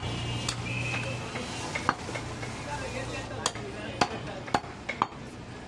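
A butcher's knife knocking sharply and irregularly against a wooden log chopping block as goat meat is trimmed, about eight knocks in all.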